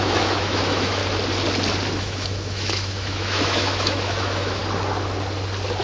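Small waves lapping and washing against a rocky shoreline, swelling and easing, over a steady low hum.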